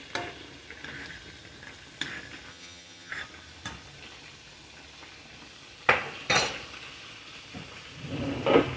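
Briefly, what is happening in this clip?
Metal spoon stirring and scraping rice in a stainless steel saucepan, with scattered light clinks against the pot.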